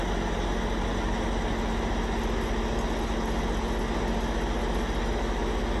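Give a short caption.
Semi truck's diesel engine idling steadily.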